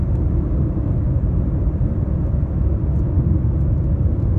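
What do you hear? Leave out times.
Inside a moving car's cabin.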